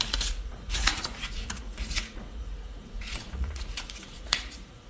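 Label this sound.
handling noise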